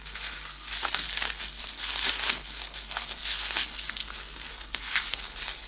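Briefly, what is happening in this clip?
Plastic bubble wrap crinkling and crackling as hands pull it open, a continuous run of small crackles.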